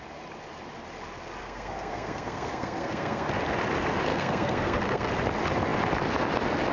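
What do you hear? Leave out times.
A car driving across snow, its engine and tyres blending into a rushing noise.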